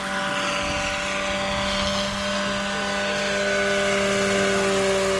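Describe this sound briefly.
Electric-powered RC scale helicopter, a Lockheed XH-51N model with a 2 m rotor, flying past with a steady pitched hum from its electric drive over the whir of its rotors.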